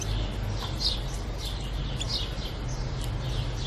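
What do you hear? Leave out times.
European goldfinches chirping.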